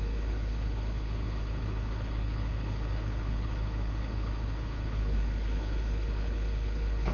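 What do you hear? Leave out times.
2011 Atlas 140W wheeled excavator's diesel engine running steadily.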